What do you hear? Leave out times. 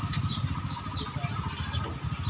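Wind buffeting the microphone: a continuous, irregular low rumble. Faint short high chirps come through now and then over a thin steady high tone.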